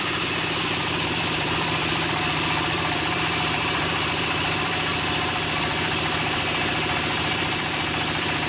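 Band sawmill running with a loud, steady drone that holds without letup.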